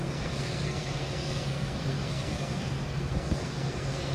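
Kubota DC95 diesel engine of a tracked rotary tiller running steadily as it tills, heard as an even, low drone.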